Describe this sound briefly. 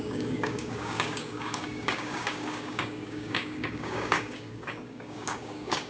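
Hardened M-seal epoxy-putty ornament pieces clicking and clattering against each other and a wooden tabletop as they are picked up and set down, in irregular knocks.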